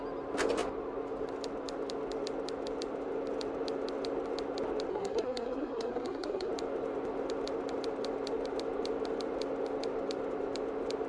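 Typewriter typing in quick, uneven keystrokes over a steady low hum, with one heavier strike about half a second in. The keystrokes stop about a second before the end.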